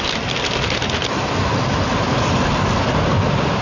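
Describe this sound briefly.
Sea surf washing against a rocky shore in slow swells, with a few sharp clicks and knocks now and then.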